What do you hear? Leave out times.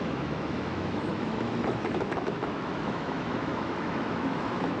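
Steady rushing street noise heard from a moving bicycle: traffic and road noise in a city street.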